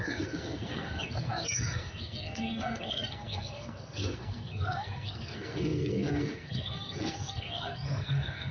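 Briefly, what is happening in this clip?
Outdoor ambience with birds chirping and calling.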